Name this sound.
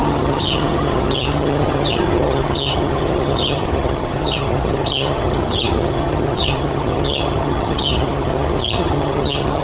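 bird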